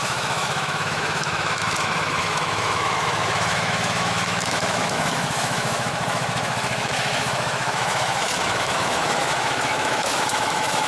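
Rybak tracked motor tower (a motorized snow dog) running steadily as it crawls through snow, with a sharp knock about eight and a half seconds in; the engine cuts off just before the end.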